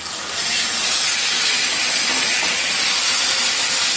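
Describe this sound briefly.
Thick taro-flower and hilsa mash sizzling in a frying pan as a wooden spatula stirs it.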